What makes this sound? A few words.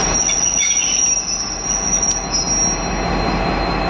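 diesel locomotive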